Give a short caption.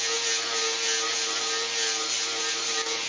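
Angle grinder running against the edge of a laminated wooden seat, grinding it thinner.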